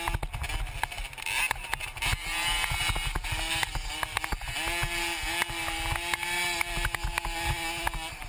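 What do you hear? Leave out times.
Motocross bike engines revving at the starting gate, the pitch rising and falling.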